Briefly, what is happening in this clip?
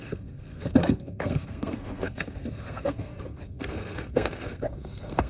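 Packing material from a shipping box crinkling and rustling as it is handled and pulled apart to unwrap products, with many irregular sharp crackles and light knocks.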